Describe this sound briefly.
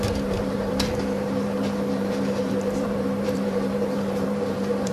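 A steady electrical hum from an appliance in the room, with a few faint clicks as plastic keyboard parts are handled.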